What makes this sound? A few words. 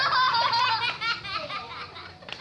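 children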